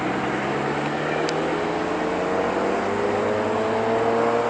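Diesel locomotive pulling away with a passenger train, its engine and drive note climbing slowly in pitch as the train gathers speed.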